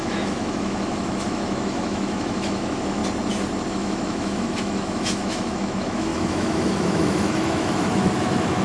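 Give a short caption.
Caterpillar C13 ACERT diesel engine of a 2009 NABI 416.15 transit bus under way.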